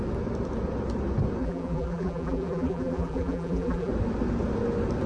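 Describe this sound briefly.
Steady low rumble of a car idling, heard from inside its cabin.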